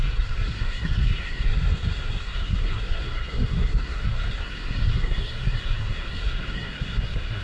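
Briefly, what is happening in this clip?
CAT 938K wheel loader's diesel engine idling steadily with its fan running, with wind buffeting the microphone.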